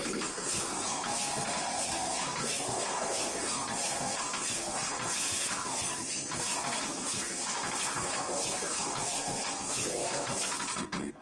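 App-made rhythmic remix of sampled sounds: short clips chopped and repeated at a fast, even beat, with pitch swoops rising and falling about every second and a half. It breaks off briefly just before the end.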